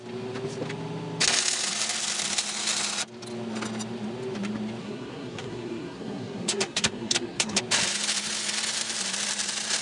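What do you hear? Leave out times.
Stick welding on a steel frame.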